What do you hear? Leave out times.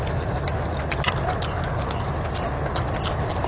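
A person eating instant ramen noodles off a fork: small wet mouth clicks and chewing sounds.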